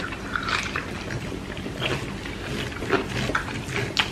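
Close-miked wet chewing and lip-smacking of people eating, a string of short, irregular smacks and clicks.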